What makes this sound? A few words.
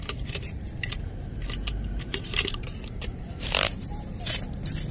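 gear handling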